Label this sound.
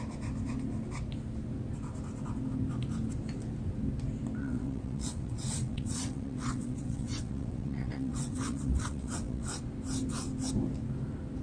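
pen on paper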